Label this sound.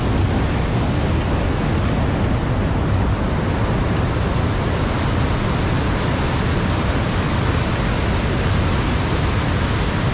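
waterfall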